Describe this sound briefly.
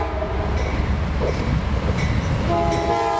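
A fast-approaching Amtrak passenger train sounds its diesel locomotive's multi-chime horn for a grade crossing, four blasts over the train's steady rumble. The third blast is the longest and loudest.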